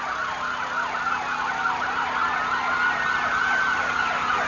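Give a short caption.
Several emergency-vehicle sirens sounding together as a line of ambulances, fire engines and police vehicles drives past, slow wails and fast yelps overlapping over the rumble of the vehicles.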